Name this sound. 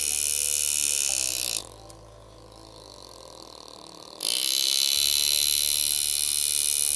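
engraving graver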